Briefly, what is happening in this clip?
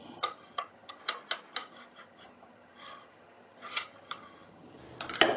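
Small steel square clicking and tapping against the plywood as it is set and adjusted.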